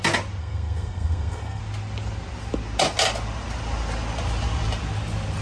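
Sharp metallic clicks of a mini gas canister being handled and fitted into a portable camping gas stove: one near the start and two in quick succession about three seconds in, over a steady low hum.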